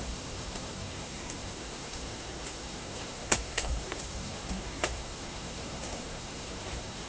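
Scattered faint clicks of a computer mouse over a steady hiss, with two sharper clicks about three and a half seconds in and another near five seconds.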